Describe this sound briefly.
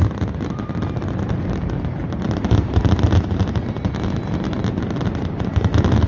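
A fireworks display: aerial shells bursting one after another.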